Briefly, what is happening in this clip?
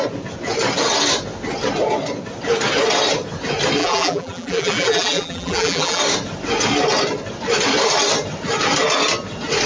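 Multihead weigher running with gummy candies.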